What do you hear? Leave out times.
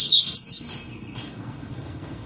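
Orange-headed thrush (anis merah) singing.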